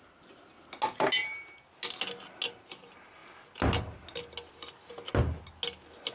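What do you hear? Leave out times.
Metal clinks and knocks from fittings being handled on top of a small riveted vertical boiler.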